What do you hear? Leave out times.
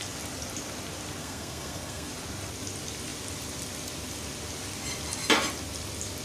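Coated potato fries frying in hot oil in a steel wok.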